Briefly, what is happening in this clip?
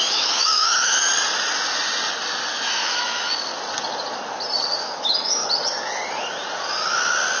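Hobbywing EZRun 8.5T brushless motor of a radio-controlled buggy whining as it speeds up and slows down on the road, its pitch sweeping up and down again and again.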